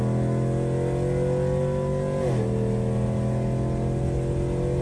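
Engine of the vehicle being driven, heard from inside the cab while accelerating on the highway. Its pitch climbs steadily, drops sharply at a gear change about two and a half seconds in, then climbs again.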